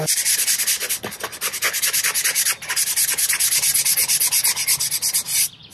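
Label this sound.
sander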